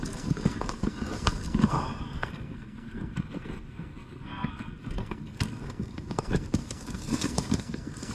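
Irregular footsteps and rustling of someone walking over rough ground, with scattered short knocks and no steady rhythm.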